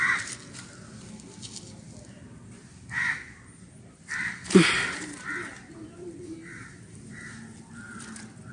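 Crows cawing, a dozen or so short calls spread unevenly, with a single sharp thump about four and a half seconds in.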